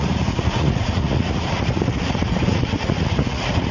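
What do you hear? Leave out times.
Moving passenger train heard from an open carriage window: a steady rumble of wheels on the track mixed with wind rushing past the microphone.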